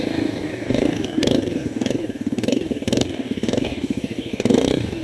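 Dirt bike engine running with a steady pulsing note, blipped up in short bursts about seven times, each rev rising and falling quickly.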